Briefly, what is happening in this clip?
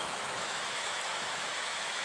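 Shallow floodwater flowing and lapping over flooded grass, with small splashes from spawning river carp thrashing at the surface.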